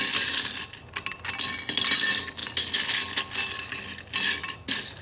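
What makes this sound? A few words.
Lego bricks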